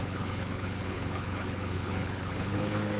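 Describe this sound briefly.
Honda single-cylinder four-stroke lawn mower engine starting and running at a steady speed.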